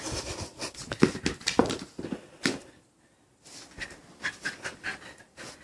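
Scattered short clicks and scrapes from a small dog pawing and mouthing a hard plastic toy football on carpet. The noises stop for about half a second around two and a half seconds in, then pick up again more sparsely.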